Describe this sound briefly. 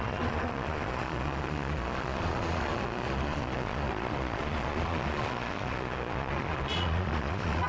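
Steady road traffic noise: a low rumble of passing vehicles.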